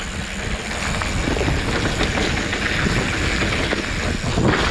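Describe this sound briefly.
Mountain bike rolling down a dirt trail: wind buffeting on the camera's microphone and the rumble of knobby tyres on dirt, with knocks and rattles of the bike over bumps.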